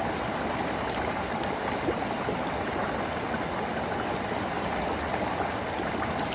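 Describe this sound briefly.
Steady rush of a waterfall's running water.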